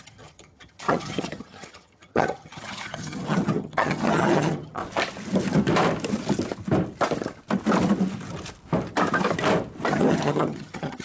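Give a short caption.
Wood knocking and clattering.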